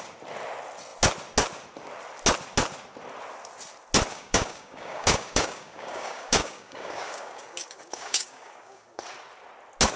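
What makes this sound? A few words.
pistol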